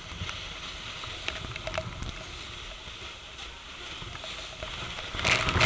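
Steady hiss of fire-hose water spraying into a fire amid steam, under a low rumble and rubbing on a body-worn camera. A louder rush of noise comes about five and a half seconds in.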